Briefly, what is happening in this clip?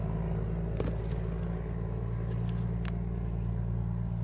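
Steel shovel digging and scraping through dry, rocky soil, with loose stones clicking and clinking against the blade and each other.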